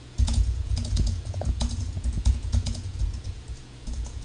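Typing on a computer keyboard: a quick, uneven run of key clicks that starts about half a second in and carries on.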